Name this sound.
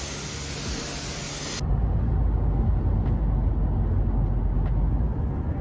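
pressure washer, car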